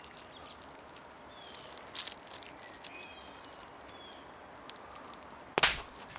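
One hard, sharp slap to the face about five and a half seconds in, against a quiet woodland background with birds chirping.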